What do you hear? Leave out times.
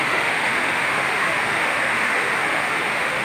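Steady heavy rain, a constant even hiss with no rhythm or pitch.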